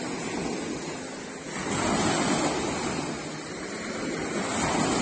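Small Caspian Sea waves breaking and washing up a sandy beach in foam, the surf swelling twice and falling back between.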